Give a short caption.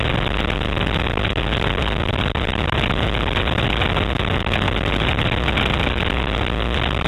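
Motocross bike engine running steadily under throttle, buried in heavy wind rush on the microphone of a camera riding on the bike.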